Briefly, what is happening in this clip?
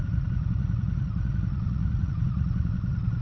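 2014 Harley-Davidson Night Rod Special's liquid-cooled V-twin running at a steady idle through aftermarket Vance & Hines exhausts.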